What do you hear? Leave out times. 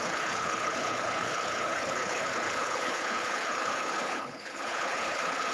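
Hongcheng computer-programmed single-needle quilting machine running, its needle head stitching across a quilt with a steady machine noise and a steady high whine.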